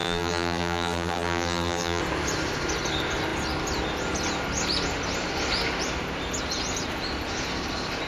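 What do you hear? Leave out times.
A mixed flock of small songbirds calling among shrubs: many short, high chirps and thin call notes scattered throughout, over a steady background hum.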